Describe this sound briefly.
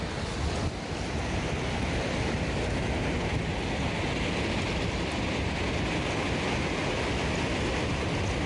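Steady wind buffeting the microphone, with surf washing on the shore underneath.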